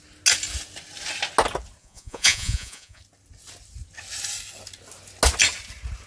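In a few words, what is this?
pickaxe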